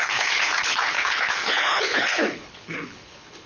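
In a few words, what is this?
applause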